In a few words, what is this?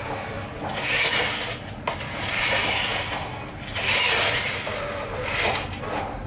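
RC truck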